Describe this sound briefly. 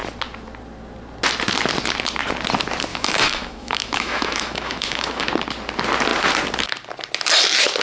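Unboxing sounds: plastic-wrapped bedding packages crinkling and rustling as they are handled, with a cardboard box being opened and its flaps moved, in irregular bursts with short pauses.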